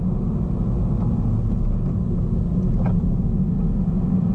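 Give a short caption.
Car driving steadily along a paved road, heard from inside the cabin: a constant low rumble of road and engine noise.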